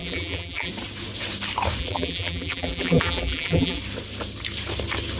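Close-up chewing and biting into crisp batter-fried lumek fish: irregular sharp crunches and crackles, a second or so apart.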